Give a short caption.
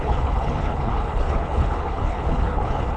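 Wind buffeting the microphone of a bicycle-mounted camera while riding, a steady low rumble mixed with tyre and road noise.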